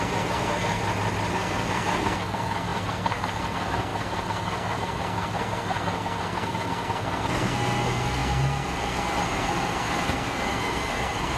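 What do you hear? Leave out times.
Fire engine's engine running steadily while it drives the pump feeding the hose lines.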